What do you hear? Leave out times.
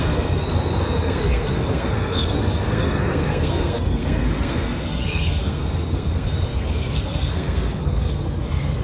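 Outdoor ambience.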